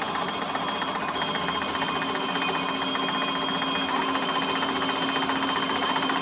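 Metal lathe running with a brazed carbide tool cutting in the bore of a spinning steel workpiece: a steady machine hum with a fast, even rattle and a thin high tone from the cut.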